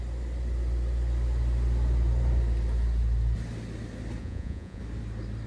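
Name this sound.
plastic litter box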